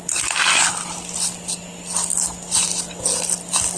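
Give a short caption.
Metal fork mashing and stirring cooked taro in a glass bowl: repeated squishy mashing strokes against the glass.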